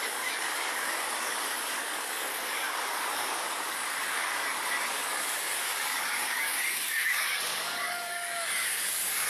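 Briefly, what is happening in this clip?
Team cars with bicycles on their roof racks driving past in a slow convoy: a steady rush of tyre and engine noise.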